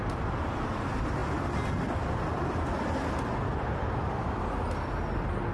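Steady street traffic noise, a continuous wash of passing cars, with a few faint light clicks.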